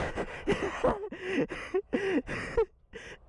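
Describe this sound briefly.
A person panting hard close to the microphone.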